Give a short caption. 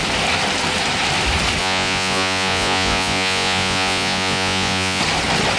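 Small hail and heavy rain falling in a steady, dense hiss of stones and drops striking pavement and grass.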